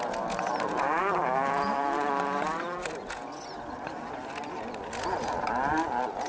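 Two long, drawn-out animal calls whose pitch bends, the first about half a second in and a weaker one about four and a half seconds in.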